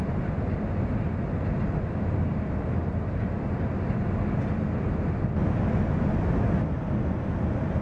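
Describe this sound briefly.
Interior running noise of a Shinkansen bullet train at speed.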